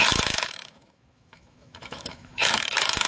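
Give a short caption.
Milwaukee cordless impact wrench hammering in bursts on the threaded rods of a coil spring compressor on a car strut.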